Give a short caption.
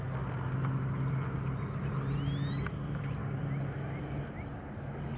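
Electric trolling motor humming steadily.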